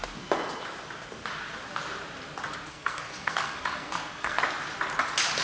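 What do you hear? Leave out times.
Table tennis balls ticking sharply and irregularly off bats and tables, from several games being played at once.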